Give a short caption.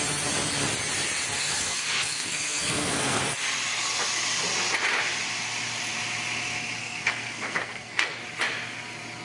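A few sharp knocks.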